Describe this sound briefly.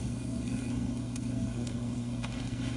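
A steady low hum, with faint clicks and soft scrapes of a silicone spatula spreading stir-fried vegetables over rice in a glass baking dish.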